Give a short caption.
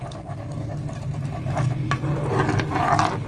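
Metal spoon stirring a milk, cream and sugar topping in a pan, scraping against the pan in irregular strokes over a steady low hum.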